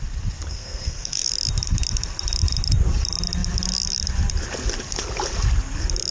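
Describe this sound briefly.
Spinning reel being cranked while a largemouth bass is fought and landed.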